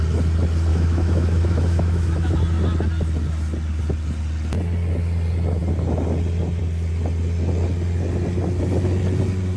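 Motorboat engine running steadily under way, a loud low drone with rushing noise over it; a sharp click about halfway through.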